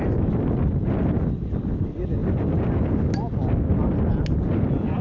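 Wind buffeting the camera microphone, a loud, steady low rumble, with two short sharp clicks about three and four and a half seconds in.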